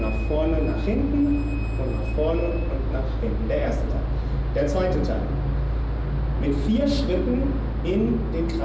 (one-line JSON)
{"title": "essen, old synagogue, installation", "date": "2011-06-08 22:59:00", "description": "On the first floor of the synagogue you can find a video installation that shows and describes traditional dances - her the sound of a speaker describing the movements that you can follow while watching.\nProjekt - Stadtklang//: Hörorte - topographic field recordings and social ambiences", "latitude": "51.46", "longitude": "7.02", "altitude": "76", "timezone": "Europe/Berlin"}